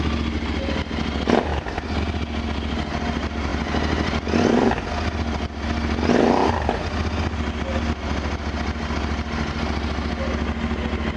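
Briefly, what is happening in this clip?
Royal Enfield Interceptor 650's parallel-twin engine idling through an AEW TE102 stainless steel megaphone exhaust with its dB killer fitted, freshly started. A few short throttle blips lift the note.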